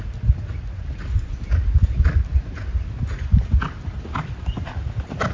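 Horse loping on the soft dirt of a round pen: a steady run of muffled hoofbeats in the lope's rolling three-beat rhythm.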